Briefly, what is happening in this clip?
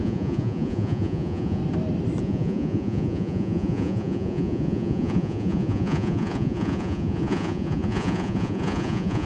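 Airliner cabin noise during landing and the runway roll: a steady low rumble of engines, airflow and wheels.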